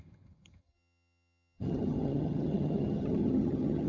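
Low rumble of a car interior that cuts off about a second in, then, after a brief silence, the loud steady roar of an airliner's cabin in flight, engine and airflow noise with no change in pitch.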